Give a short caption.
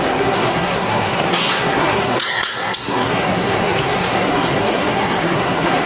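Butter sizzling on a hot flat steel griddle.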